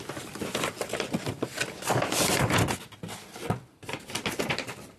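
Tissue paper rustling and crinkling as it is folded back and handled, loudest in a dense crumple a little past two seconds in, then thinning to lighter, scattered paper sounds.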